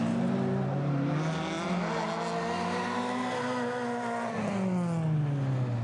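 Rally car engines running at high revs on a track, pitch holding high and then falling steeply about four and a half seconds in as a car passes and lifts off.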